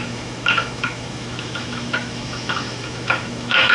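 Electric motor of an RC model warbird's wing nacelle turned by hand, giving irregular faint clicks, about two a second, with a louder click near the end: the motor is catching and jamming inside, which the owner guesses is a loose magnet.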